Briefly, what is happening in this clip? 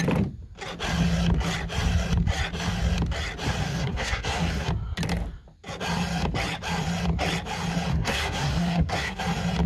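A 7/32-inch round file rasping across the cutter teeth of a Husqvarna 572 XP chainsaw chain, stroke after stroke by hand.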